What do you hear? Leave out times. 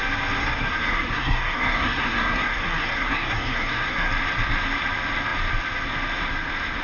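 Yamaha YZ125's 125 cc two-stroke single-cylinder engine ridden on a dirt track.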